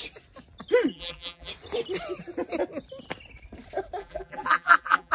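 People talking and laughing while a puppy tugs at a rubber slipper. A run of short, high squeaks comes near the end.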